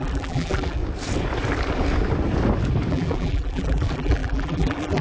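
Mountain bike rolling along a dirt singletrack, tyres rumbling over the ground, with many short rattles and knocks from the bike over bumps. Steady wind rushes over the camera microphone throughout.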